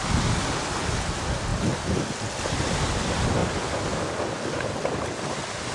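Strong wind blowing across the microphone in uneven low gusts, over a steady rush of wind and choppy water.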